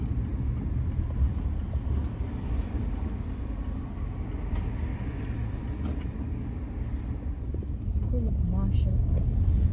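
A car driving, with a steady low rumble of engine and road noise. A brief sliding, pitched sound comes near the end.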